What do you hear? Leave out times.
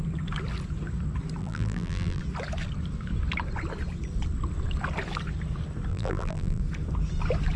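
Kayak paddling: the paddle blades dip and drip water in an irregular run of small splashes and drips over a steady low rumble.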